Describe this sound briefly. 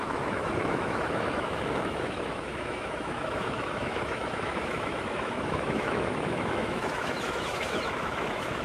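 Steady driving noise from a moving vehicle on a rough road, a mix of engine and tyre noise.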